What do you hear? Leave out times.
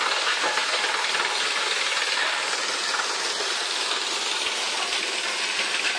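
A 5-8 t/h wood chipper running, a loud, steady, hissing machine noise.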